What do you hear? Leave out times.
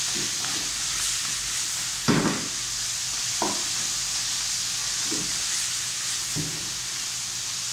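Chopped pickled greens (suancai) sizzling steadily in a hot wok, with a few brief knocks and scrapes of the spatula against the pan.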